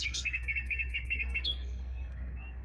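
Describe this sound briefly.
Nightingale singing.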